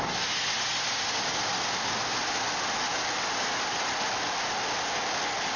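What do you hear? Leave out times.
Sandblaster nozzle blasting crushed glass media against a wheel rim: a loud, steady hiss of air and grit.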